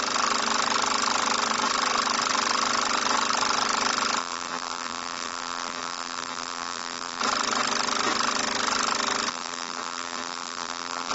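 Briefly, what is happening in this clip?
Film projector running: a steady, rapid mechanical clatter with a constant hum.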